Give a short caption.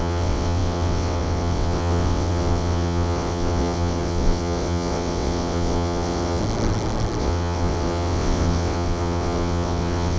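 Motorcycle engine running steadily at cruising speed, mixed with wind rush over the bike-mounted microphone.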